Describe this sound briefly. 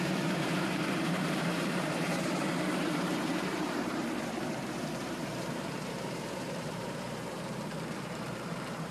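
Engine of a Pattenden Falcon Mk III cider apple harvester running steadily.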